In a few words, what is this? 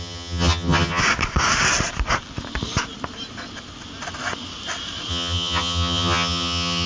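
tire squeal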